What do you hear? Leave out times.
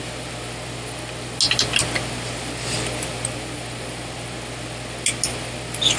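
Computer keyboard typing in a few short bursts of keystrokes, with a few separate clicks, over a faint steady low hum.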